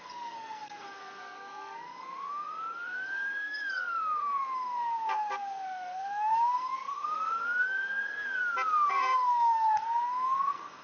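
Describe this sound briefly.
Emergency vehicle siren wailing.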